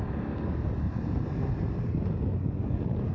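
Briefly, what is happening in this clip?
BMW F 850 GS parallel-twin motorcycle engine heard from the rider's seat, accelerating through the gears.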